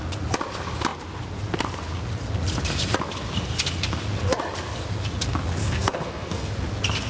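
Tennis balls being struck and bounced in play: a series of sharp pops, roughly one every half-second to second, over a steady low background hum of the arena broadcast.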